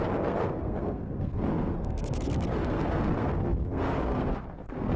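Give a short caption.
Loud, gusting wind buffeting the action camera's microphone in the airflow of a tandem paraglider in flight, rising and falling in surges.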